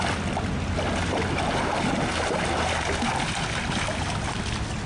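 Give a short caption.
Lake water splashing and sloshing as large Newfoundland dogs move through it, louder in two long stretches, with a faint low hum underneath.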